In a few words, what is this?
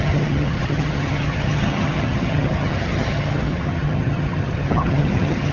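wind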